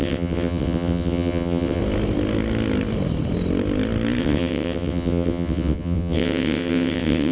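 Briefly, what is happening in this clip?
Onboard sound of a 2013 Suzuki RM-Z450's single-cylinder four-stroke motocross engine under hard riding. The engine revs up and drops off over and over as the throttle is opened and shut between corners and jumps.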